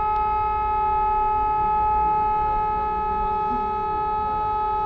Na Nivách, Česká Lípa - Siren test
Regular testing of urban sirens with reporting
Severovýchod, Česká republika, August 2020